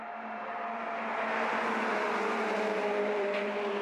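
Two Honda Civic Type-R sedans with K20A four-cylinder engines running hard on a race track. The engine note swells as they come nearer, holds, and sinks slightly in pitch near the end.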